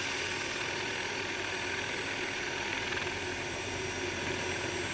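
Mosquito ultralight single-seat helicopter running steadily, heard from its open cockpit: an even engine-and-rotor noise with a steady high whine over it.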